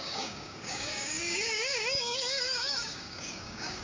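Nitro RC truggy engine (a fully ported O.S. Speed Spec 2 with a tuned pipe) revving as the car drives the track. About a second in, the pitch climbs, then rises and falls in quick throttle blips before it fades back.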